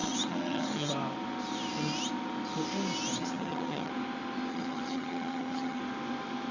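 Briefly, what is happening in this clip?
Electric nail drill (e-file) spinning up to a steady whine.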